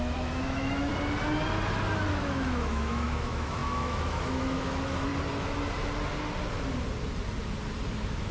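Traffic on a rain-wet road: a motor vehicle's engine note rises, drops sharply about two and a half seconds in, climbs again and fades out about six and a half seconds in, over a steady hiss of tyres on wet tarmac and rain.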